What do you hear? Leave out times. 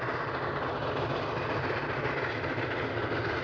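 Union Pacific steam locomotive working a long passenger train, a steady, dense sound of its exhaust and the cars rolling on the rails.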